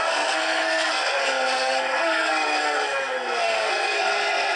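Racing motorcycle engine heard from an onboard camera lap, played through a laptop's speaker. Its note falls, steps up sharply once about two seconds in, then falls steadily again.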